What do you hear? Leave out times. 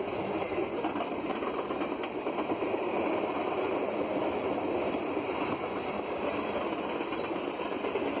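Freight cars of a fast-moving train rolling past close by: a steady rush and rattle of steel wheels on rail with rapid clicking.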